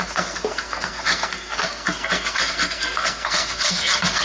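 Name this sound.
scraping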